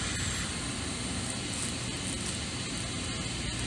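Steady, even hiss of room noise with no distinct event.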